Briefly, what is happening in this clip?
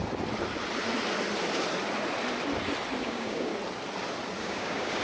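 Sea waves breaking and washing over the boulders of a rocky shoreline, rising and falling in slow surges, with wind buffeting the microphone.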